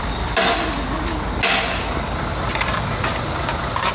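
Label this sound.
frying pan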